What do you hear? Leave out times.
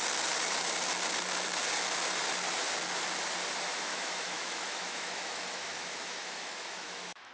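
Class 158 diesel multiple unit passing close by, its diesel engine giving a steady low hum under wheel-on-rail noise.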